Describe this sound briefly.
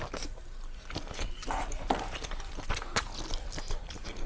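Close-miked eating of spiced fried skewered sausages: irregular biting, crunching and wet chewing sounds.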